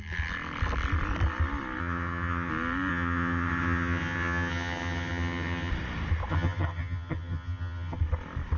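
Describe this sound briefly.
KTM SX-F 250 motocross bike's single-cylinder four-stroke engine revving hard and backing off again and again, its pitch climbing as it accelerates, over a heavy, choppy low rumble.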